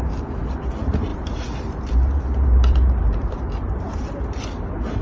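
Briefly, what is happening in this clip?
Small hand trowel scraping up gritty potting mix and tipping it into a terracotta pot: a run of irregular scrapes, clicks and gritty rustles.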